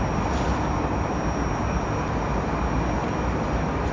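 Steady low rumble of outdoor railway-platform ambience, with a thin steady high whine and a brief hiss about half a second in.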